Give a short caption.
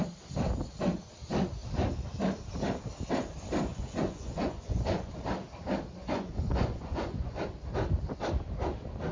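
Steam locomotive 46521, an Ivatt Class 2MT 2-6-0, pulling a passenger train past at close range.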